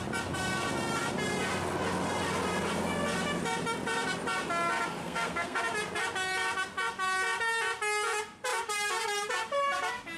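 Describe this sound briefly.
Basuri telolet horn on a tour bus playing a tune of many quick notes that step up and down, turning into short choppy notes.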